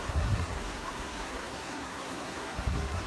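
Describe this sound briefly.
Wind on a phone's microphone: a steady rushing hiss, with low buffeting gusts several times.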